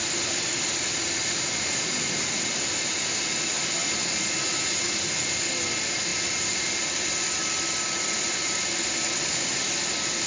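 Boeing 737 Business Jet's CFM56 turbofan engines running at ground idle: a steady, loud jet noise with a strong high hiss and a few held whining tones, unchanging in pitch.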